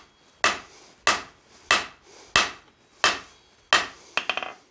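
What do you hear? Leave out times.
Hand hammer striking red-hot steel on an anvil: a blacksmith drawing out and shaping the ears of a wrapped-eye axe blank.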